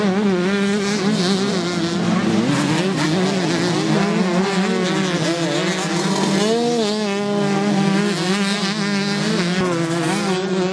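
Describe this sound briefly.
Several 125cc two-stroke motocross bikes racing, their engines revving hard, with several overlapping engine notes that keep rising and falling as the riders throttle on and off.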